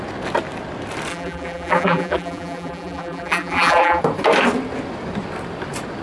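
A clear plastic bag holding two aluminium-alloy pill capsules being handled: the plastic rustles and crinkles and the metal capsules knock lightly, in a short burst about one and a half seconds in and a longer cluster around three and a half seconds in.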